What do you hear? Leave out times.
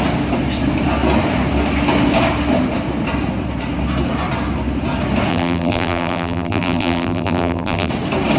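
Caterpillar tracked hydraulic excavator's diesel engine running steadily under load while digging, with frequent clanks and scrapes from the bucket and steel tracks in the dirt.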